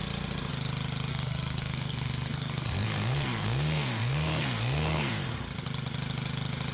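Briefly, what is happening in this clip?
A Stihl pole saw's small 4-MIX engine is pull-started on full choke and catches almost at once.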